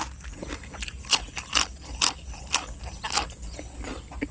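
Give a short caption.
Close-miked chewing and crunching of chicken feet in a spicy fermented-fish-sauce salad, with many short, irregular crackles and bites.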